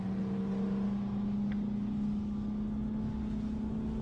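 A 250-horsepower outboard motor on a bass boat running at speed, a loud steady drone that climbs a little in pitch in the first couple of seconds and then holds.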